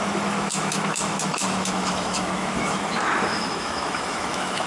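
A quick run of about six light, sharp taps in the first two seconds, with a faint steady hum underneath that fades out, then a low outdoor background.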